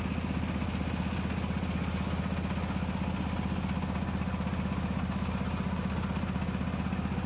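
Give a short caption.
Mini combine harvester's engine running steadily under load as it cuts paddy rice, with the clatter of its cutting and threshing gear.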